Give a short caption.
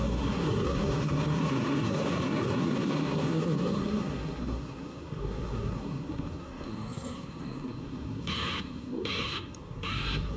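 A garbage truck's engine revs up and back down.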